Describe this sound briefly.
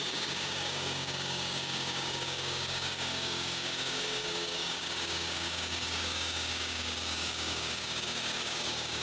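Car engine running under load on a chassis dynamometer's rollers, a loud, steady mix of engine and roller noise through a dyno run.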